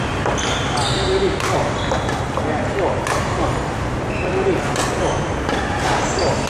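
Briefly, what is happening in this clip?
Badminton rally: sharp racket strikes on the shuttlecock at irregular intervals, with short squeaks of shoes on the wooden court floor, echoing in a large hall.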